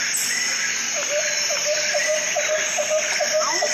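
Rural outdoor ambience: a steady chorus of insects with short bird chirps, joined about a second in by an evenly repeated short low call, about four a second, that runs on to the end.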